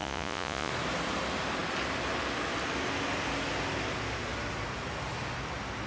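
Steady outdoor city street background: a low, even wash of traffic noise.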